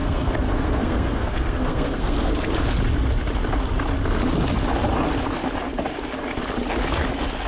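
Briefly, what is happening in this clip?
A high-pressure washer jet spraying a mountain bike: a loud, steady rushing hiss of water with a low rumble underneath.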